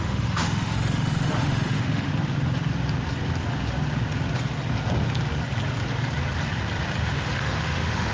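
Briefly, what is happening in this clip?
A motor vehicle passing along the street.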